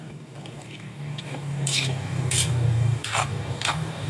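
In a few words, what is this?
spatula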